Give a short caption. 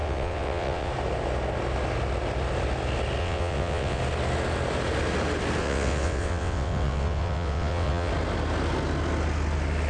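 Diesel farm tractors running as they drive past one after another on a road, their low engine notes rising and falling as each passes.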